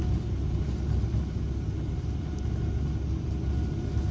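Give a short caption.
Jet airliner engines at takeoff thrust.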